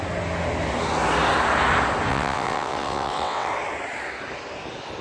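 A vehicle passing at freeway speed. The rush of its tyres and wind swells to a peak about two seconds in and then fades away.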